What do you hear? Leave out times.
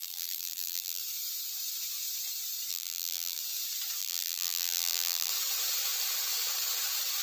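Green beans and roasted chicken sizzling as they stir-fry in a nonstick wok on a gas burner.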